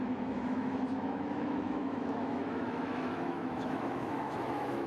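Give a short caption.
Sport trucks racing on a short oval track, several engines running together in a continuous, fairly steady sound.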